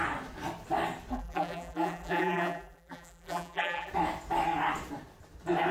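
Dachshund barking excitedly in quick, repeated barks, about two or three a second, with a short break about two and a half seconds in.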